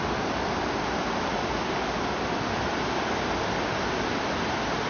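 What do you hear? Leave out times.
Steady, even rush of a fast-running river spilling over a dam wall.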